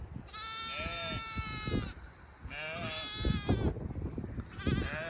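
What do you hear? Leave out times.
A lamb bleating: four wavering, high calls.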